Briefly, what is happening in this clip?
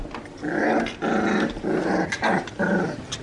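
Five-week-old corgi puppies growling at each other as they play-fight.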